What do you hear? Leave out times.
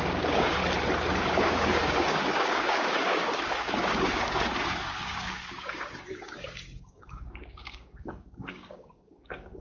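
Jet ski idling along slowly on calm water: a steady low engine hum under the rush of water along the hull.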